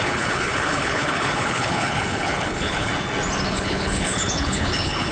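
Small electric winch motor driving a go-kart's chain in reverse: a steady mechanical whirring and grinding that eases a little partway through, the underpowered motor only just managing to back the kart. Birds chirp faintly in the second half.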